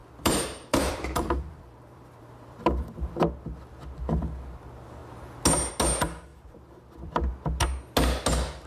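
Hammer striking the plunger of a spring-loaded corner chisel, driving its blade into wood to square the corners of a hinge mortise. About a dozen sharp knocks in irregular clusters, some with a brief high metallic ring.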